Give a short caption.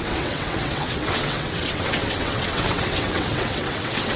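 Torrential rain pouring down on wet pavement, puddles and a parked car: a steady hiss of falling water dotted with sharp drop ticks.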